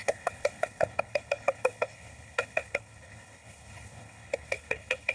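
A metal cat-food tin struck in quick runs of ringing taps, about six a second: a long run, three taps, then a shorter run near the end.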